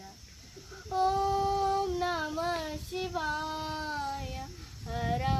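A girl singing a Carnatic krithi in raga Revathi as a solo voice, holding long notes that waver in ornamented pitch. There is a short break about half a second in before she comes back in louder.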